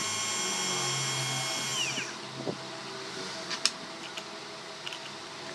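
The homemade mini lathe's 775 DC motor runs with a steady high whine, then winds down in pitch and stops a little over one and a half seconds in. A few light clicks follow, the sharpest about three and a half seconds in, as the parts at the shaft are handled.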